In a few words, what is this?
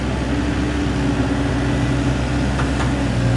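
excavator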